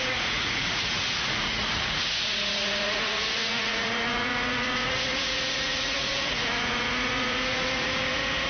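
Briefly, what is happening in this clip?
Open-wheel single-seater race car's engine heard from on board at full throttle, rising in pitch with a series of quick upshifts.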